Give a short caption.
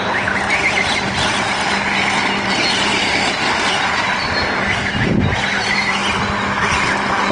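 Radio-controlled dirt bike running on a dirt track, its motor revving up and down in short rises of pitch over a steady hum.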